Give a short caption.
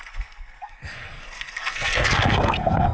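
Scuba diver breathing through a regulator underwater: a sharp hiss on each inhalation.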